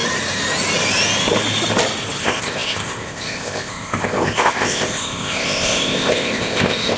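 Radio-controlled monster trucks racing on concrete: the motors and gears whine, rising and falling as the trucks speed up and slow down, over a steady rush of tyre and drivetrain noise. Scattered sharp knocks come from the trucks bouncing over the ramps and car-pile obstacles.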